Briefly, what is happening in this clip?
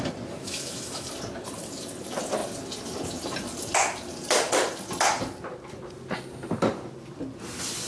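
Kitchen clatter.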